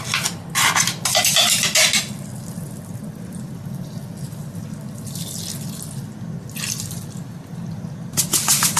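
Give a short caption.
Food and utensils being handled in a ceramic bowl.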